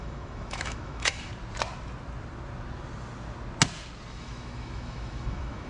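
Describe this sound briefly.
Bug-A-Salt 3.0 salt gun being worked and fired.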